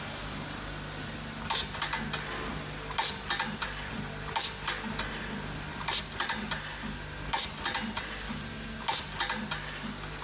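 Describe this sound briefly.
Automatic nylon cable tie machine running: its vibratory bowl feeder hums steadily.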